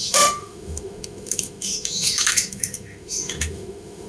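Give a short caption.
Chicken eggs being cracked open one after another over a glass mixing bowl: a scattered series of sharp taps with soft shell crackling between them.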